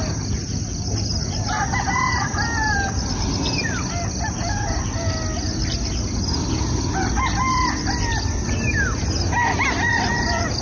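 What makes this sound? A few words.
rooster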